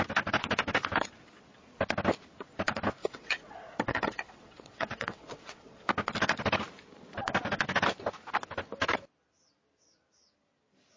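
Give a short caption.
Carving gouge pushed by hand through hardwood, about a dozen cuts, each a short crackling slice as a chip is lifted.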